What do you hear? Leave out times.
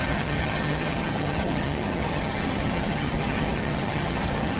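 Passenger train running steadily on the rails.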